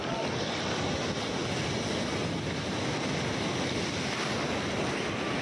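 Sea surf breaking and washing through the shallows: a loud, steady rush of water.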